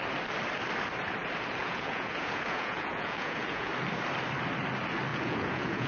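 Studio audience applauding, a dense steady clatter of many hands that swells slightly near the end.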